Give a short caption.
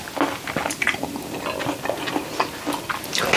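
A person chewing and biting into fresh cherries close to the microphone: irregular small wet mouth clicks.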